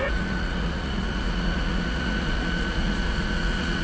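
Steady machine drone: a motor running at constant speed, a low hum with a steady high whine over it.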